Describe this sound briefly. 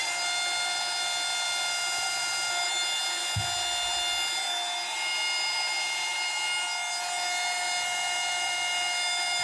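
Autoommo handheld cordless car vacuum: a couple of clicks.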